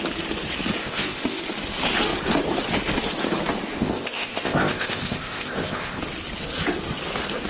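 Specialized Enduro Comp mountain bike riding a wet, muddy trail: tyres rolling through mud and water with many irregular knocks and rattles from the bike over bumps, and wind noise on the microphone.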